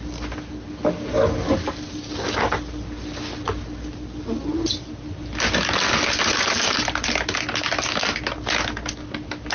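Soft plastic wet-wipes pack crinkling as a baby pulls it out of a drawer and handles it. It is loudest for about two seconds from five and a half seconds in, then gives scattered smaller rustles and clicks.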